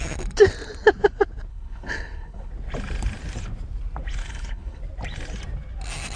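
Spinning reel's drag giving line in short bursts as a hooked fish pulls against the bent rod, with a quick cluster of loud sharp sounds about half a second in.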